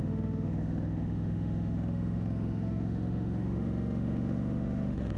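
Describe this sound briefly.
Triumph Scrambler 1200 XC's 1200 cc parallel-twin engine under way.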